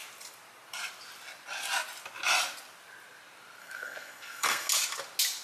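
Knife slicing through a cooked steak on a cutting board, with metal tongs clicking and scraping against the board. A cluster of sharp knocks about four and a half seconds in is the loudest part.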